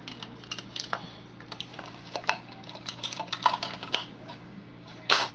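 Kitchen utensils and containers clattering: a run of light clicks and knocks, with one louder, brief clatter near the end.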